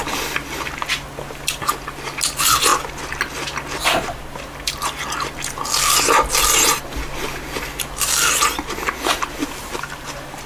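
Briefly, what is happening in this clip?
Biting into and chewing fresh watermelon slices close to a microphone: irregular crisp, juicy crunches of the watery flesh.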